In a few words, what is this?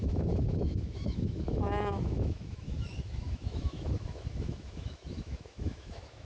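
wind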